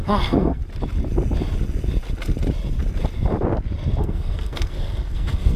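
Wind buffeting the microphone of a mountain biker's onboard camera while the bike runs down a bumpy dirt trail. There is a constant low rumble, with frequent rattling knocks from the bike over the rough ground.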